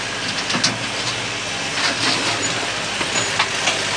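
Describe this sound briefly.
Compact diesel tractor engine running while its front-end loader dumps dirt and rocks around a post, with clatters and knocks of rocks landing in bursts.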